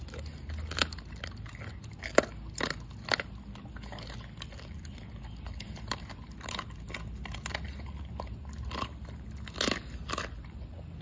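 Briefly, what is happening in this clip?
A dog chewing and crunching through a raw meal that includes turkey neck.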